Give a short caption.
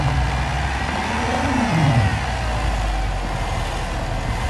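Vehicle engines under load during a tow out of deep snow.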